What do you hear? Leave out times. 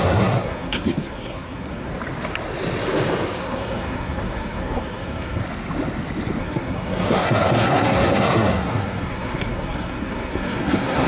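Sea waves washing onto a shore.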